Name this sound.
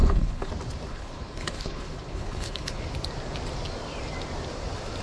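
squirrel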